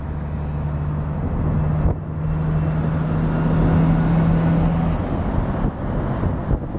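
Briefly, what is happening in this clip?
Diesel freight train running: a steady low engine drone that swells and fades, with repeated sharp clicks and occasional high squeals rising and falling.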